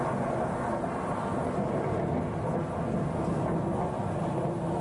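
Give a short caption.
Live rock band playing a dense, sustained wall of distorted guitar drone with a rumbling low end and no clear beat, heard through an audience recording in an arena.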